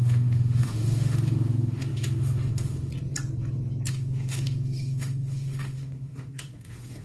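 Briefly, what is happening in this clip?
People chewing and crunching raw lalapan vegetables such as cabbage and long beans close to the microphone, with many short sharp crunches over a steady low hum.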